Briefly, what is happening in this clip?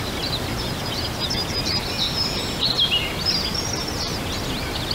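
Several songbirds singing and chirping, with many short high notes throughout.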